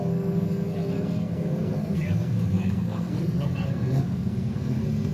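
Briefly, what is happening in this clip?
A pack of stock car engines racing on a dirt track, several at once, their pitches rising and falling as the cars accelerate and lift off through the corners.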